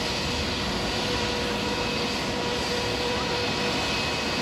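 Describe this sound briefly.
Turbofan engines of jet airliners taxiing at low thrust: a steady rush of engine noise with a steady high whine over it.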